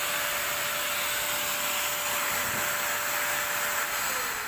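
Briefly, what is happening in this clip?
A few faint clicks.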